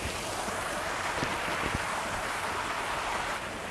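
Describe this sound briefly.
Garden fountain jets splashing.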